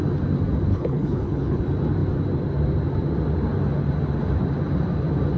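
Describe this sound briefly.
Electric rack train of the Gornergrat Railway running downhill.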